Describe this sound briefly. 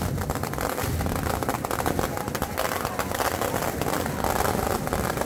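A long string of firecrackers bursting in rapid, unbroken succession, a dense crackle of bangs.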